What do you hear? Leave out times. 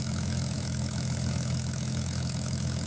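Supermarine Spitfire's V12 piston engine idling steadily, its propeller turning.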